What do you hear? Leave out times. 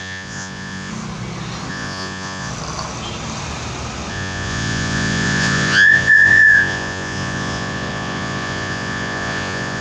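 Traffic on a nearby road.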